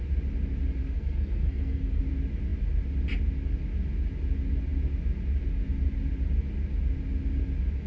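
Amtrak GE Genesis diesel locomotives idling while the train stands still, a steady low rumble with a slight regular pulse. A short hiss comes about three seconds in.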